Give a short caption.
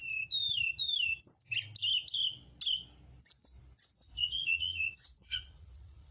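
Hill blue flycatcher singing vigorously.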